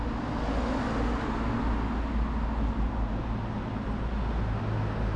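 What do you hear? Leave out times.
Street traffic: motor vehicles driving past on a narrow street, several swelling and fading one after another over a steady low rumble.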